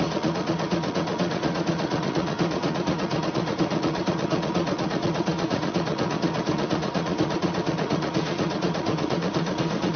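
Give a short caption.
CNY E900 computerized embroidery machine running a test embroidery.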